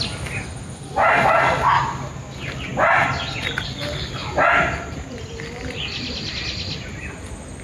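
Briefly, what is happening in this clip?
A dog barking repeatedly: single barks and short runs of barks.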